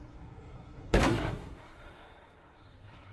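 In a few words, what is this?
blast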